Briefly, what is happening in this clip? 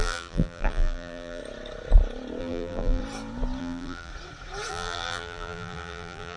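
Electric Sur-Ron dirt bike ridden over a rough forest trail.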